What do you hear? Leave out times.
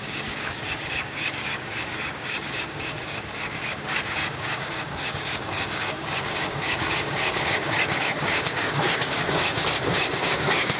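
GWR 28xx 2-8-0 steam locomotive no. 2857 approaching and passing with a train of coaches, its rhythmic clicking and rumble growing steadily louder to a peak.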